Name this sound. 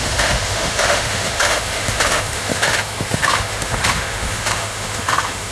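horse hooves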